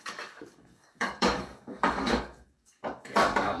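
A metal utensil scraping and clinking against a pan and plate in three bursts of clatter, the loudest near the end.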